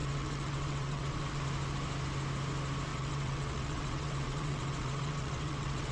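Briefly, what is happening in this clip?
Helicopter in flight: a loud, steady drone of engine and rotors, with a constant low hum and a fainter steady whine above it.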